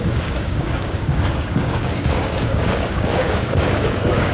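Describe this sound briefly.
Hoofbeats of a horse loping on arena dirt, faint and soft.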